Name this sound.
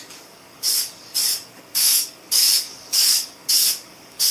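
spray paint can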